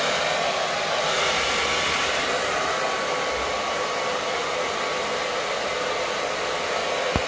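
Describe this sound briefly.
Hair dryer running steadily: an even rushing blow of air with a thin, steady whine in it, swelling gently now and then.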